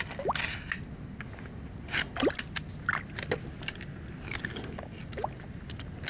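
Water sloshing and dripping close to the microphone, with scattered small splashes, clicks and short bubbly gurgles, and one sharp click near the end.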